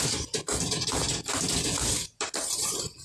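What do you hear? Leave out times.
A wire whisk beating thick cake batter by hand in a bowl: rapid, uneven clicking and tapping of the metal wires against the bowl, with a few brief pauses.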